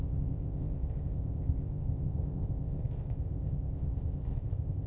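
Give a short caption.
Steady low rumble of engine and tyres, heard from inside the cab of a Fiat van driving at speed through a road tunnel.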